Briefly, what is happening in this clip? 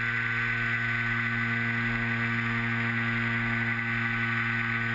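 Radio-controlled model plane's motor and propeller running steadily at a high pitch, heard from a camera on the fuselage.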